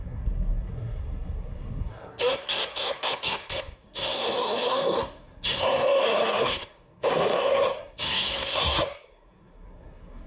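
Compressed-air blow gun blowing out a plastic brake master cylinder reservoir: about six quick short puffs of air, then four longer blasts of about a second each, after a low rumble in the first two seconds.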